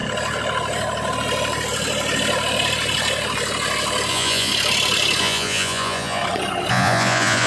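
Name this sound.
diesel engine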